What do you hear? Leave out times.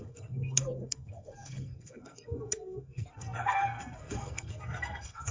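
Hobby side-cutters snipping plastic model-kit parts off their runners: many sharp, irregular clicks. Birds call in the background.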